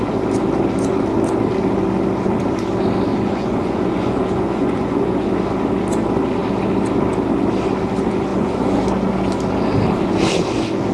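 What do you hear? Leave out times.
A steady mechanical hum with a fixed pitch, with a few brief faint clicks of hair-cutting scissors snipping through the hair.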